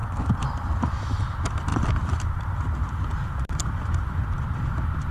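Hands handling plastic trim and a cable under a car dashboard: irregular light clicks and knocks over a steady low hum.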